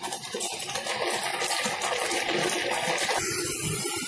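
Carrot halwa mixture of milk, cream and sugar syrup sizzling and bubbling in a kadhai on high flame as it reduces, with a few light spatula scrapes in the first three seconds. The hiss turns steadier and brighter about three and a half seconds in.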